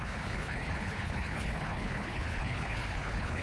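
Steady rumbling noise of a cart's wheels rolling over asphalt.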